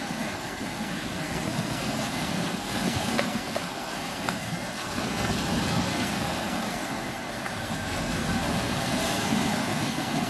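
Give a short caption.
Sea waves washing onto a rocky shore, swelling and falling back in repeated surges, with wind in the microphone.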